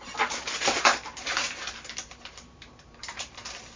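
Plastic blind-bag packets crinkling and rustling in hands as they are handled and opened, an irregular run of crackles that thins out for a moment past the middle and picks up again near the end.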